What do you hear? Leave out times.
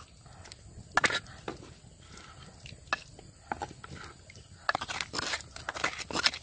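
Irregular clicks and short scrapes of snail shells and a wooden spoon knocking against a coconut-shell bowl as cooked snails are handled, with eating and mouth sounds in between.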